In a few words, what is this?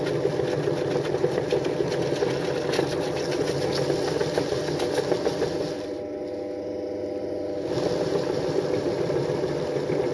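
meat grinder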